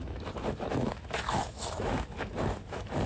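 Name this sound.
ice eating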